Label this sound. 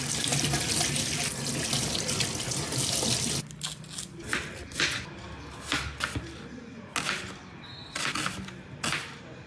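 knife chopping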